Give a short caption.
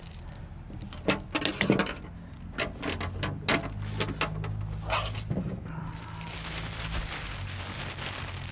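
Hands handling gear and plastic packaging on a table.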